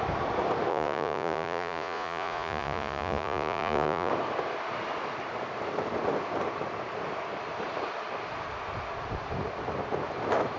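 Steady jet noise from a twin-engine airliner's engines as it lands and rolls out on the runway, with wind buffeting the microphone in uneven gusts.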